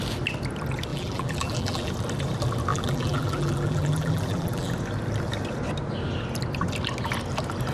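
Apricot soda poured from a bottle into a glass, liquid trickling, with a sharp click about half a second in and a steady low hum underneath.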